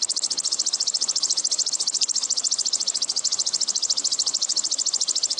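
Belalang emas ('golden grasshopper') insect calling: one long, high-pitched trill of rapid, even pulses that starts suddenly and cuts off near the end. Trickling water runs steadily underneath.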